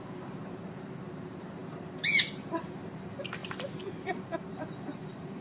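A parrot gives one loud, short squawk about two seconds in, followed by a run of short clicks and a few soft high chirps.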